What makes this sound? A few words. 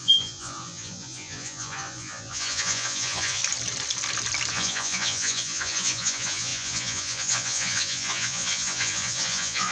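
hiss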